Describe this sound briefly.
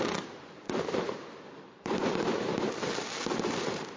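Aerial fireworks bursting.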